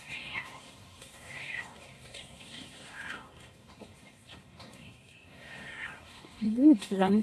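Domestic cat meowing repeatedly: about five short, high-pitched meows roughly a second apart.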